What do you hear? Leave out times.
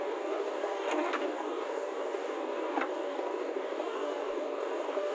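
Diesel engines of a JCB backhoe loader at work and a farm tractor standing by, running steadily.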